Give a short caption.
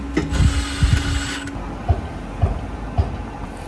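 Sheet-metal electrical disconnect enclosure being handled and fitted, giving a string of metal knocks and clicks.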